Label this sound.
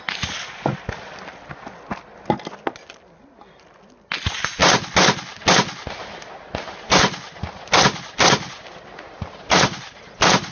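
rifle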